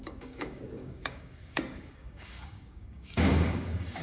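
Steel gear shafts and parts of a dual-clutch gearbox clinking sharply a few times as they are handled. About three and a half seconds in comes one louder, longer clunk of heavy metal.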